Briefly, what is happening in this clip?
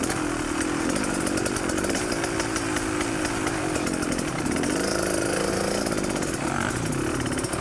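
Dirt bike engine running on a rough trail, its revs rising and falling constantly as the throttle is worked.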